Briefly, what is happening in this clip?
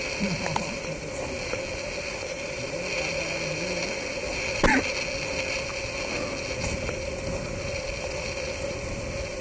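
Steady outdoor evening ambience.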